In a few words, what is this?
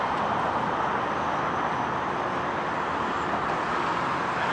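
road traffic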